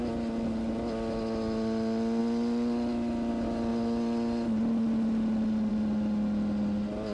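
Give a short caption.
2013 BMW S1000RR's inline-four engine, de-catted with a Competition Werkes exhaust, heard from on board while riding. The note steps up and down repeatedly with the throttle and gear changes.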